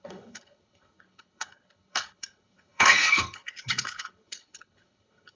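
Plastic toy-train parts being handled and taken apart on a tabletop: scattered small hard clicks, with a louder scraping rattle about three seconds in.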